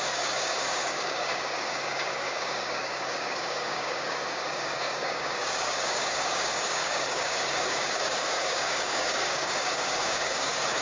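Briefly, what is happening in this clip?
Sugarcane harvester running.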